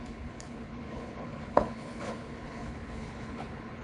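A boxed toy monster truck in its cardboard-and-plastic blister pack handled on a wooden table: one sharp knock a little under two seconds in, then a couple of faint clicks.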